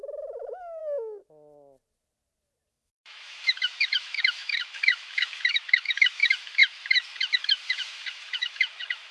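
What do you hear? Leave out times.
A run of animal calls.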